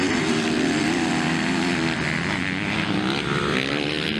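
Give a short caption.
Several MX2 motocross bikes racing together, their engines revving up and down in overlapping rising and falling pitches as the riders work the throttle through the course.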